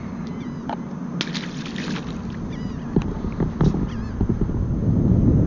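Bird calls: short, hooked, high calls repeated in small groups every second or so, over a steady low rumble, with a few sharp clicks and knocks.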